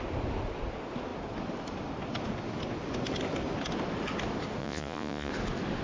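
Sea waves washing against a rocky shore, with wind buffeting the microphone. A scatter of small, sharp clicks comes in the middle.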